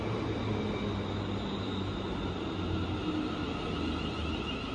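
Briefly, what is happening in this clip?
ScotRail electric multiple-unit train moving along the platform: a steady run of wheels on rail with the whine of its electric traction motors, slowly getting quieter.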